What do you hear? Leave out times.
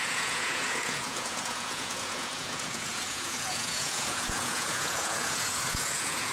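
Märklin model train running on the layout's metal track: a steady rolling noise with a few small clicks.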